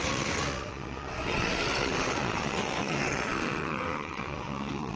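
Heavy forklift's engine running steadily: a low, even rumble with a faint whine above it.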